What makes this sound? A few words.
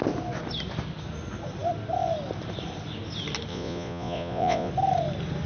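dove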